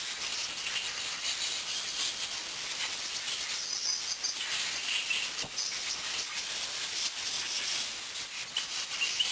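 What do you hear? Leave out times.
Compressed-air blow gun hissing steadily, its air stream wavering, as it blows soapy leak-test water off a Rochester carburetor body to dry it.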